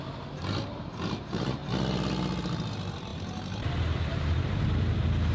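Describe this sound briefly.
Several vintage cars driving past one after another, their engines running and revving as they pull away, the engine pitch rising and falling several times.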